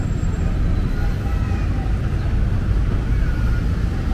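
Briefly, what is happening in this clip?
Steady street ambience: a low, even rumble of road traffic with faint voices in the background.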